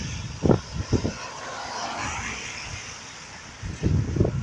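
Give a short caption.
Cars passing one after another on a wet road, tyres hissing through the water.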